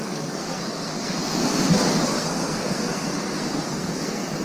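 Small waves breaking and washing up over shallow water onto a sandy beach, swelling briefly about halfway through.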